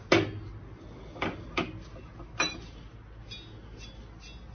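Bench vise being opened and a forged steel bar taken out of its jaws: one sharp metal clank, then three lighter knocks and a few faint clinks.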